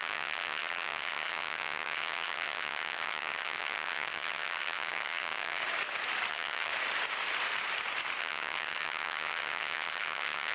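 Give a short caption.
Studio audience applauding in one long, steady burst.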